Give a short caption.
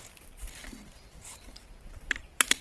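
A knife cutting through the thin aluminium wall of a drink can.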